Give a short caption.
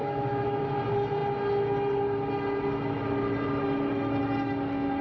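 Twin ALCO diesel locomotives hauling an express under power: a loud, steady drone from their turbocharged engines with a sustained whine over it, holding without a break.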